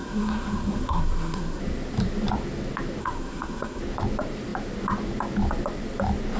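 Sparse, irregular clicks of a computer mouse and keyboard, coming more often from about two seconds in, over a faint steady low hum.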